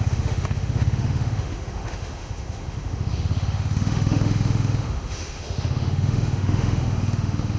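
A small engine, like a motorbike's, running, its sound swelling and fading: loud at first, quieter a couple of seconds in, then loud again.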